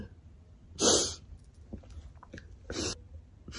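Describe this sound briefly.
A woman crying without words.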